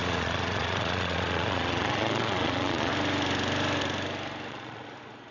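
Lawn mower engine running steadily. It fades out over a couple of seconds and then cuts off abruptly to silence near the end.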